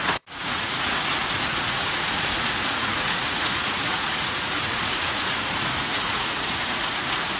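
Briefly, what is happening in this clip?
Hail and heavy rain pelting down on the ground in a loud, steady, dense hiss.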